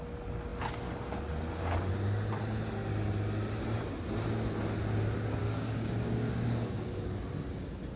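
A motor vehicle's engine running at a steady low pitch, growing louder about two seconds in and dropping back about seven seconds in, over constant outdoor background noise.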